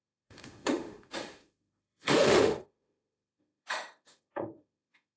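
A handful of short knocks and scrapes, the loudest about two seconds in, from handling the plastic outer tub of a front-loading washing machine during disassembly.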